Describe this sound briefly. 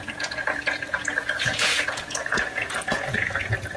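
Water dripping and trickling from cup to cup down a homemade water clock of stacked plastic cups: a faint, continuous, irregular patter of small drips.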